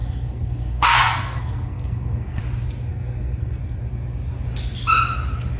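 A young Malinois-type dog gives a brief high-pitched whine a little after four and a half seconds in. A single loud, short, noisy sound comes about half a second in.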